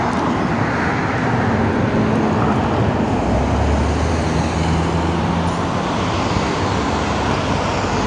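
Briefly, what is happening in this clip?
Steady city street traffic: cars and MAZ-215 articulated diesel city buses driving past.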